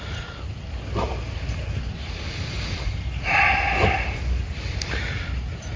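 A dog rubbing and rolling its face in the grass to get rid of skunk spray, with faint scuffing and sniffing. A short pitched sound comes a little past halfway.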